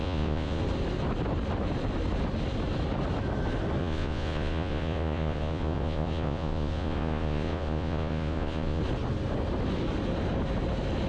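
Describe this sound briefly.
Wind rushing over the microphone on a moving Honda CG 125 motorcycle, its single-cylinder four-stroke engine running steadily underneath.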